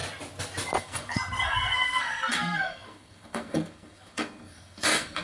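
A rooster crowing once: one long call of about a second and a half, starting just over a second in and falling in pitch at the end. A few sharp clicks are also heard, the loudest a sharp clack near the end.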